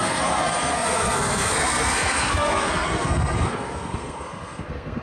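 Twin-turbine quarter-scale Yak-130 model jet making a close pass: the jet noise swells, is loudest a little past the middle, then falls away, with the sweeping, phasing whoosh of a flyby.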